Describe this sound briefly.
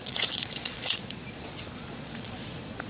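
Marinated chicken being pressed by hand into a hollow green bamboo tube: faint handling sounds with a few sharp clicks. Occasional bird chirps in a quiet outdoor background.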